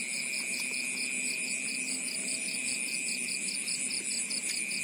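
Night insect chorus: crickets trilling in a steady high drone, with a higher chirping insect pulsing about five times a second over it.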